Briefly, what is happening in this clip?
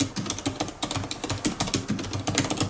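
Fast typing on a Hansung TFG ART tenkeyless mechanical keyboard with Cherry switches: rapid runs of keystroke clacks with short pauses.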